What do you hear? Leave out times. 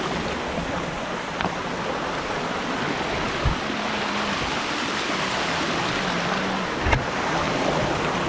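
Small stream cascading over rocks, a steady rush of running water. A few dull knocks sound over it.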